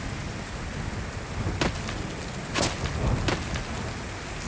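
Storm noise of heavy rain and hail beating on the house, with three sharp cracks of large hailstones striking and punching through the roof and ceiling, the loudest a little under three seconds in.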